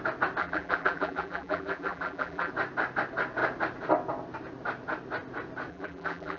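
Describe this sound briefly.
Hand-cranked can opener being turned around a can.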